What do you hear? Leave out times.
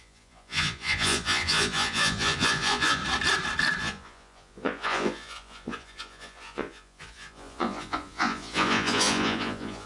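Hacksaw cutting through a thick-walled plastic pipe clamped in a vice, in several runs of quick back-and-forth strokes with pauses between them.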